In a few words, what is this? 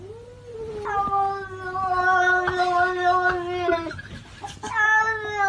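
cat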